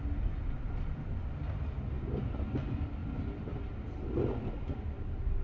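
Steam-hauled train of GWR Castle Class 7029 Clun Castle moving slowly while being shunted into a siding: a steady low rumble of the train on the rails.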